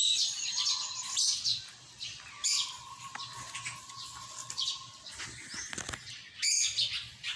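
Sun conures giving short, shrill calls, several separate calls, loudest just at the start and about six and a half seconds in.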